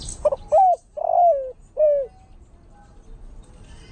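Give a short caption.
Spotted dove (tekukur) cooing: two phrases of four notes each, the third note drawn out longest. It is the male's call to a female.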